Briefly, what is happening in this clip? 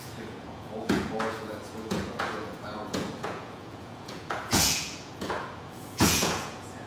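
Punches repeatedly smacking a handheld makiwara board, a sandbag on the mat and a focus pad.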